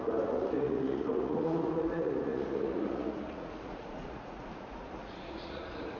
tokyo metro - location lost
subway voices, steps ...
19 November, 18:23